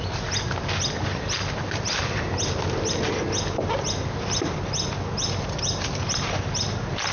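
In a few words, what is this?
chirping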